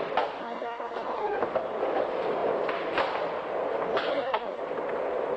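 Skateboard wheels rolling on a smooth hard floor, with several sharp clacks of boards popping and landing.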